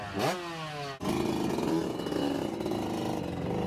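Yamaha two-stroke motocross bike revving in a sharp throttle blip, the revs falling away after it. About a second in it changes to steady running under throttle as the bike pulls away.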